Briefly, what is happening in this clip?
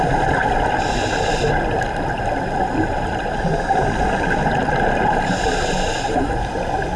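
Underwater sound through a camera housing: a steady muffled rumble.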